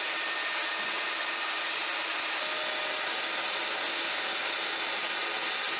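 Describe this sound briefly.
Homemade drum sander running, its abrasive drum sanding down a thin guitar plate fed through by hand: a steady sanding hiss over the motor's whine.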